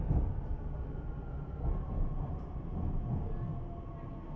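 Shanghai Metro 07A02-type electric train running into a station, heard from inside the carriage: a steady rumble of wheels on rail with a faint hum of tones from the running gear. One of these tones sinks slightly in pitch about three seconds in as the train slows to stop.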